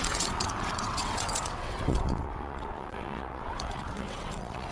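Climbing gear on a harness, carabiners and metal protection, jingling and clinking as a climber moves up the rock, over a low rumble, with one louder dull thump about one and a half seconds in.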